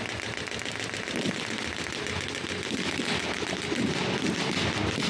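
A dense, unbroken crackle of rapid sharp pops, irregular and many to the second: blank gunfire and pyrotechnic charges in a battle reenactment.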